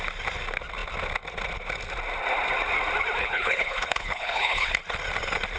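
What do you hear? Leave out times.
Onboard sound of a Traxxas Bandit 1/10-scale RC buggy with a brushless motor driving fast over dirt: motor and gear whine mixed with loud tyre, gravel and chassis rattle.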